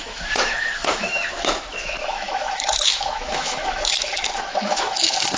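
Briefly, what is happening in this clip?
Machete blade striking and shaving a bamboo pole as it is split and trimmed.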